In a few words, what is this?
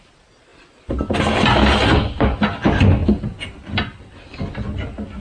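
knocking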